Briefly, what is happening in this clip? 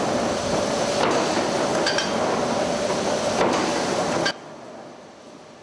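Forge-floor machinery runs with a steady drone and hum while hot steel is struck and handled, giving repeated sharp metallic strikes and clanks.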